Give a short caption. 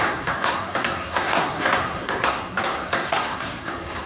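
Table tennis ball going back and forth in a steady forehand rally: a quick, regular run of light ticks as the ball strikes the rubber bats and bounces on the table.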